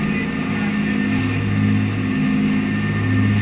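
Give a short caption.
Dive boat's engines running steadily at cruising speed, heard as a constant low hum inside the cabin.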